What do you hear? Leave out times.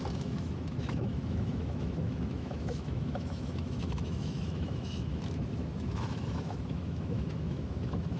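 Car rolling slowly along a dirt driveway, heard from inside the cabin.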